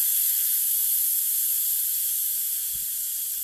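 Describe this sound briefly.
Compressed air at about 7 bar hissing out through a bicycle tyre valve.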